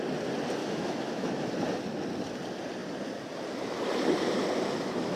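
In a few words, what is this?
ocean waves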